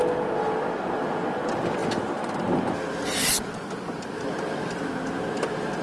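Steady outdoor traffic noise from passing vehicles, with a short hiss about three seconds in.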